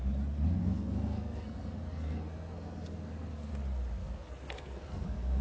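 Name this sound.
jeep engine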